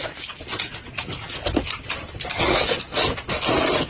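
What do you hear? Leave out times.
Close-miked eating sounds: chewing and slurping, mixed with irregular clicks and clinks of utensils on bowls and plates.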